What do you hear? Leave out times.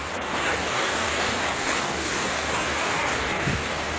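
Steady rushing of wind and waves on an open shoreline, with a low wind rumble on the microphone.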